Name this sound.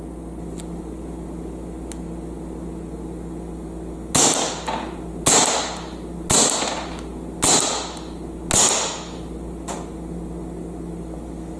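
airsoft pistol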